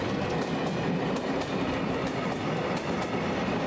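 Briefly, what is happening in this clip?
Freight train of tank wagons rolling past close by: a steady rumble of wheels on rail, with irregular clicks and clacks as the wheels pass over the track.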